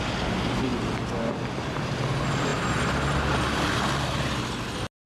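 Road traffic noise: vehicles running on a road, with a steady low rumble. It cuts off abruptly near the end.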